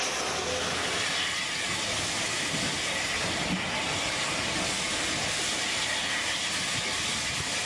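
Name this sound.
steam locomotive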